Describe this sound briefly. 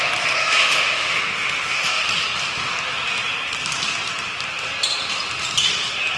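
Indoor volleyball rally in a reverberant gym.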